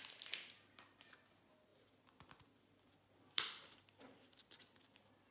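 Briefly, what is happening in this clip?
Hands handling small plastic stationery items: scattered sharp clicks, taps and short rustles of plastic, with quiet gaps between them.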